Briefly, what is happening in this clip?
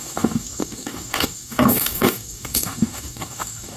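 Scattered light clicks and knocks.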